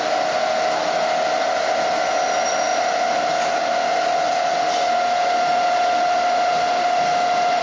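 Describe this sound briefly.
Automatic machine tools running steadily.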